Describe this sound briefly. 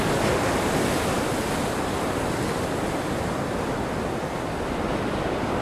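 Heavy surf breaking and washing over rocks in a gale, a steady roar of churning water, with wind buffeting the microphone in low rumbles.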